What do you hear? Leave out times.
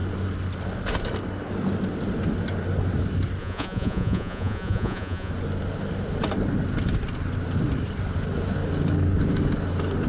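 Bicycle riding noise: a steady rolling rumble with a low hum, broken by a few sharp clicks or rattles from the bike.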